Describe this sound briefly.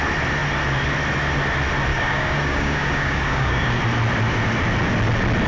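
Syma X1 toy quadcopter's electric motors and propellers whining loudly close to the onboard microphone, with a steady high tone.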